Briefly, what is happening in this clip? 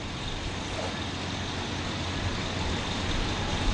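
Road traffic outdoors.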